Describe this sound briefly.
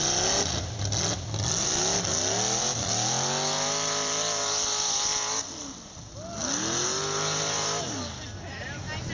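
Mud-bog trucks' engines at full throttle, revving in long rising and falling sweeps as they power through the mud pit.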